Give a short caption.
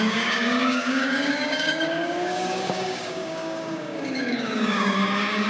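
Car spinning donuts on concrete, with thick tyre smoke.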